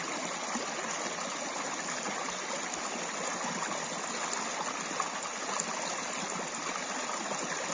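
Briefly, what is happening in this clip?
Shallow mountain stream running fast over stones between snowy banks: a steady rushing and babbling of water.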